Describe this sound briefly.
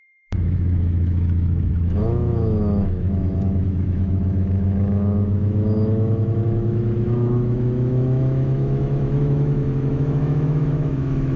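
Honda Civic Nouva's engine heard from inside the cabin, pulling hard up a steep climb. Its pitch rises and falls several times as the driver works down through the gears into first.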